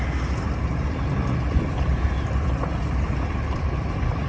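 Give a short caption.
A boat's engine idling with a steady low rumble.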